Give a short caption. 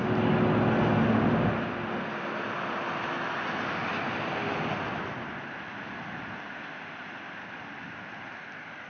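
Road traffic passing.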